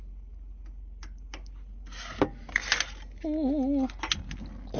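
Clicks and knocks from turning on and lighting the burner of a camper's gas range, with a brief wavering tone midway. A short rush of noise near the end as the gas catches.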